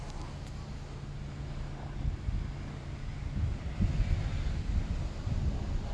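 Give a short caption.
Wind rumbling on the microphone.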